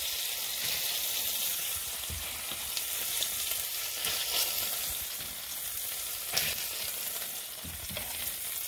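Rabbit pieces sizzling as they fry in hot oil in a pan, a steady hiss, with one sharp click about six and a half seconds in.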